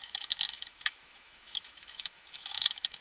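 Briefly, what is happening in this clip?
Light, irregular clicks and taps of small plastic parts and a small Phillips screwdriver being handled.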